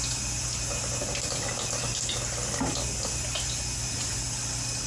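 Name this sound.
water tap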